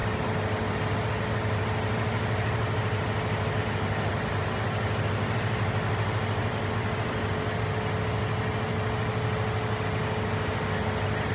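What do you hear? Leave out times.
Large enclosed generator set running steadily: a constant deep engine hum with a thin steady whine above it.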